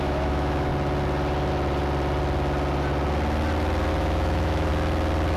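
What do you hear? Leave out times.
Fishing boat's engine running steadily, heard from on board.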